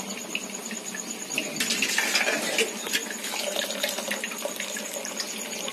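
A metal ladle scoops boiled rice out of its cooking water in an aluminium pot, with wet splashing and dripping and small clinks of metal. It is loudest about one and a half to two and a half seconds in.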